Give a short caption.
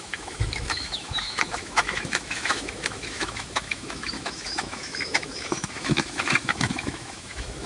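Pigs eating: irregular chewing and crunching, a steady scatter of quiet clicks and smacks with a few louder crunches.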